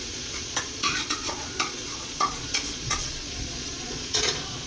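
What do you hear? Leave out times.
Tomato-and-onion paste frying in hot oil in a steel pot. A steady sizzle runs under many short clicks and scrapes from a metal spoon scraping out the bowl and a steel ladle stirring against the pot.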